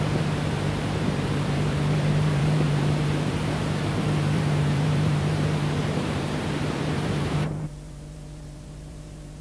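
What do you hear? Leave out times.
Steady hiss with a low hum.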